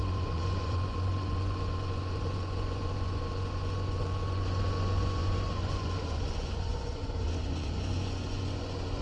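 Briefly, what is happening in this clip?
Vehicle engine running on a downhill drive, its note dipping and rising with speed.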